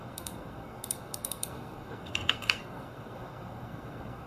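Computer keyboard keystrokes in short scattered groups, as values are typed into a form; the loudest cluster comes about halfway through.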